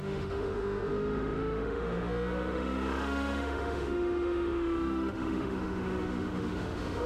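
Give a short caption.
Yamaha MT-03's 321 cc parallel-twin engine running through an SC-Project full exhaust at highway speed. The pitch climbs and falls several times as the throttle opens and closes.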